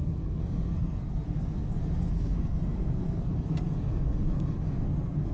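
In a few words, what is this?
road traffic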